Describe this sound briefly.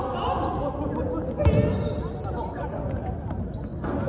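A basketball bouncing on a hardwood court in a large, echoing gym, mixed with players' and bench voices calling out.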